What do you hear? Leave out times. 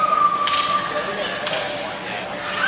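Voices and calls echoing in a large hall.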